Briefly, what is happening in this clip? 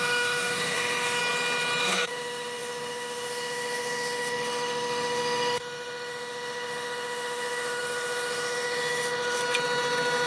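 Wood planing machine (jointer/planer) running, its cutterhead whining steadily as boards are fed across it. The sound changes abruptly several times where separate passes are cut together.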